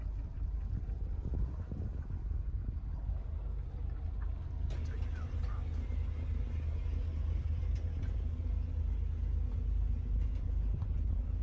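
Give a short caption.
Low, steady rumble of a boat under way, its engine droning.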